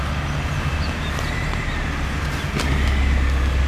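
A steady low hum that grows a little stronger about three seconds in, with a few faint clicks over it.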